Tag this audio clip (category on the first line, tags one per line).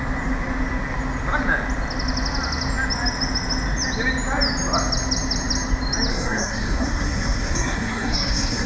Soundscapes > Nature
weather-data
phenological-recording
nature
field-recording
data-to-sound
alice-holt-forest
sound-installation
modified-soundscape
Dendrophone